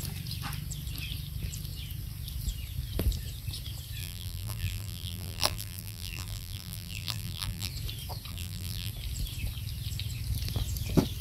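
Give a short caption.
Puppies eating from a dish: faint wet lapping and chewing clicks, with a few sharper clicks here and there over a low steady rumble.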